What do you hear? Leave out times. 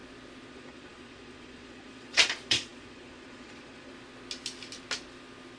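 A traditional bow shot.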